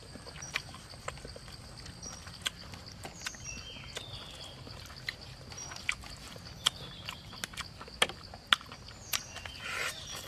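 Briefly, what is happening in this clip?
Close-up eating sounds of grilled chicken being torn apart by hand and chewed: frequent sharp wet clicks and smacks.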